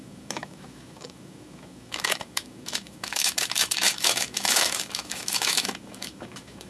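Panini Mosaic football card pack wrapper being torn open and crinkled by hand. A run of crackling tears starts about one and a half seconds in and lasts about four seconds.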